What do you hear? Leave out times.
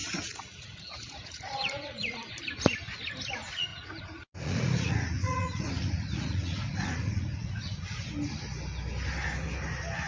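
Outdoor ambience with birds calling now and then in short, scattered calls.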